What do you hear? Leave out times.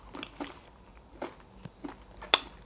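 Close-miked chewing and wet lip smacks of people eating pounded yam and meat in soup by hand, a string of short irregular mouth clicks.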